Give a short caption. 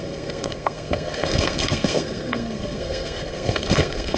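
Scattered clicks and knocks of a hand working a fishing rod and reel right at the microphone while fighting a fish.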